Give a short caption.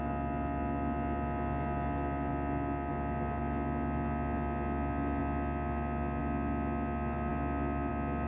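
Airbus A320's CFM56 turbofan engines running steadily, heard inside the cabin as a constant hum with several held tones.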